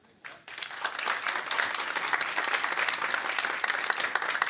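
Audience applauding at the close of a talk. The clapping builds up quickly about half a second in and then holds steady.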